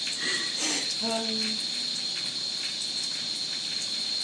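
Thin stream of water running from a bathtub tap, a quiet steady trickle with a steady high-pitched whine over it. A brief low-pitched sound about a second in.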